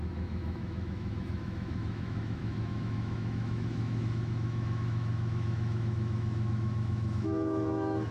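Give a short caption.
Diesel freight locomotives approaching, their low engine drone growing steadily louder as they come closer.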